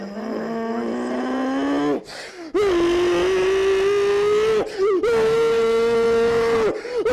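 A man's voice yelling in long, drawn-out held notes: four of about two seconds each with short breaks, the first lower and slowly rising, the later ones higher.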